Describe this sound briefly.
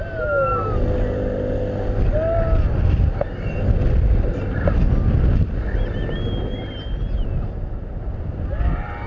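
Riders on a spinning thrill ride whooping and screaming in long rising-and-falling cries, over a steady rush of wind on the microphone from the ride's motion.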